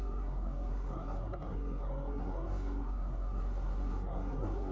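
Log skidder's diesel engine running steadily at one constant speed, heard close up from the operator's seat.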